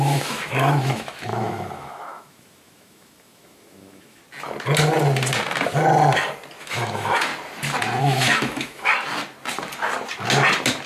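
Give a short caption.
A dog growling over and over in short bursts while it mouths and tugs at a person's sock-covered foot, with sharp clicks and scuffling between the growls.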